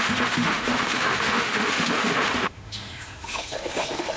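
Water sloshing inside a half-filled plastic jug being shaken hard, a rapid run of liquid splashes. The sound cuts off suddenly about two and a half seconds in, leaving a much quieter background.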